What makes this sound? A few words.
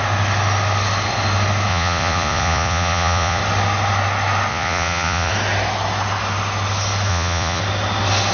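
locomotive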